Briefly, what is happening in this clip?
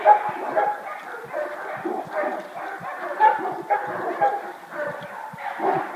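Dogs barking and yipping.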